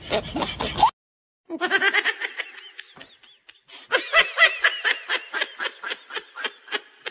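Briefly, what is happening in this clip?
People laughing in quick repeated 'ha-ha' bursts.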